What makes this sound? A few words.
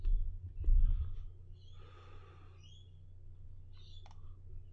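mouse click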